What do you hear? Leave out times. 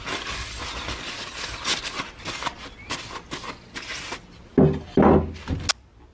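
Wet-sanding primer on a metal lighter case by hand with fine sandpaper: quick rubbing strokes, and the case wiped with a paper towel. A few louder knocks from handling break it.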